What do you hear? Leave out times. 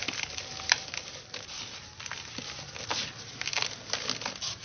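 Dry cement crumbles and sand pouring from a hand and crumbling through a plastic colander into a plastic tub. A grainy hiss is broken by many small, irregular clicks as grains and lumps strike the plastic.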